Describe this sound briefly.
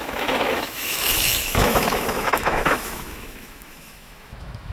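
Mountain bike passing close on a loose dirt trail: knobby tyres crunching and skidding through the dirt.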